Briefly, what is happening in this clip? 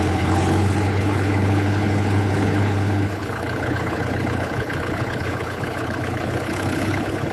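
Farm tractor's diesel engine running steadily while the tractor drives along, heard from the driver's seat.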